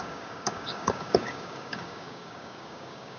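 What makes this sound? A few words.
computer keyboard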